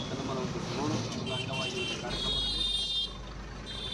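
Road traffic: vehicle horns honking, a few short toots and then a longer blast about halfway through, with another starting near the end, over the low rumble of a passing vehicle's engine.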